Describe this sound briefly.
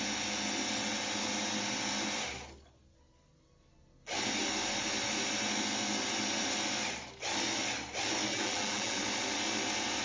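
Cordless battery-powered pressure washer gun running steadily, its pump motor spraying a jet of water into a plastic bucket of water, kept on continuously as a battery runtime test.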